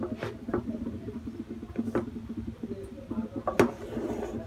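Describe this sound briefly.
Wooden spatula stirring and turning cooked pilaf rice in a frying pan, the rice fully dried of its water: soft rustling of the grains with irregular taps and scrapes of the spatula on the pan. A steady low hum runs underneath.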